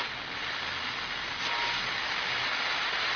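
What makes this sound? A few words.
TV static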